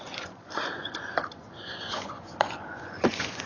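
A lithium motorcycle battery handled in and out of a tight plastic battery box: scattered small clicks, knocks and short scrapes of plastic against plastic as it is pressed in and lifted back out.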